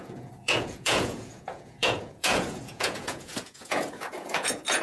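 About ten hammer blows on a tool held against the sheet-steel trunk weather strip gutter of a 1964 Chevrolet Impala, braced from below by a porta power. The blows work rear-collision damage back into place. They come a few per second at an uneven pace, and the later ones are lighter.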